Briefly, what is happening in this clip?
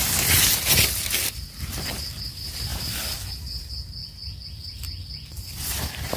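Dry leaf litter and twigs crackling and rustling as a machete and fingers clear around a mushroom and pull it up.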